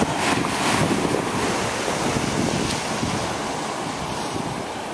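Ocean surf washing on a sandy beach, a steady rushing noise, with wind buffeting the microphone.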